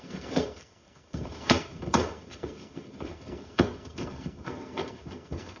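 African grey parrot chewing and tearing at the edge of a cardboard box with its beak: irregular short crackles and rips, about seven of them, the loudest about two seconds in.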